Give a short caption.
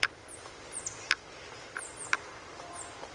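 Small birds calling: runs of short, high, thin falling chirps.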